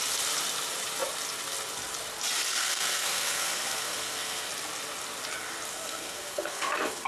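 Marinated surmai (kingfish) pieces sizzling as they go into hot oil with garlic and asafoetida. The sizzle jumps louder about two and a half seconds in as more pieces are added, then slowly dies down.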